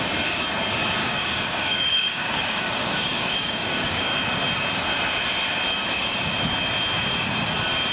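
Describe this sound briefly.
Jet engines of a Boeing 727-200, its three Pratt & Whitney JT8D turbofans, running at taxi power: a steady rush with a high whine.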